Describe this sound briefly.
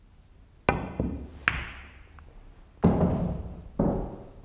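Pool shot.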